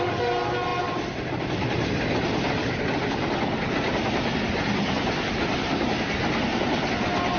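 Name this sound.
train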